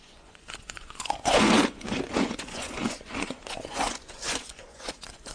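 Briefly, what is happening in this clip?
Close-miked biting and chewing of a ball of packed crushed ice: a string of sharp crunches and crackles.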